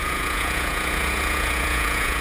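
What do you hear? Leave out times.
Racing kart engine heard from the driver's seat, running hard, its pitch climbing on the straights and dropping as it slows for the corners, several times over.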